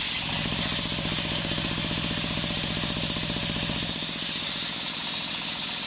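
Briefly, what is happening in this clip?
Large table-mounted circular saw ripping coconut wood into planks: a steady high hiss from the blade in the cut over a low motor hum.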